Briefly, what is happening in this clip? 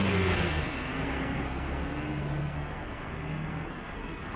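A motor vehicle driving past.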